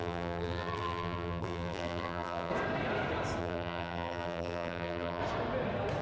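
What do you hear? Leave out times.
Badminton rackets striking shuttlecocks in sharp, irregular smacks from several courts at once, echoing in a large sports hall, over the steady chatter of many players' voices.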